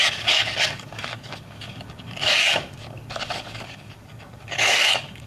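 Freshly sharpened pocket knife blade slicing through a sheet of paper to test the edge: a few quick short cuts about half a second in, then one longer slicing stroke near the middle and another near the end.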